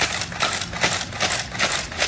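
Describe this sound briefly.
Nerf Zombie Strike Doominator spring blaster slam-firing: a fast run of sharp plastic clacks.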